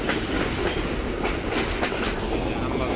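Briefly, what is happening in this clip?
Train running steadily, heard from inside a carriage: continuous rumble with the clickety-clack of the wheels on the rail joints.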